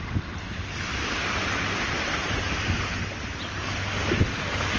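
Small waves washing onto a sandy shore with wind rumbling on the microphone, and a couple of brief knocks.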